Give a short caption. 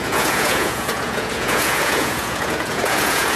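14-head multihead weigher on a rotary packing line running, its hopper gates opening and closing and fried snack pieces clattering down through the stainless steel buckets, a run of repeated clatters over a steady machine hum.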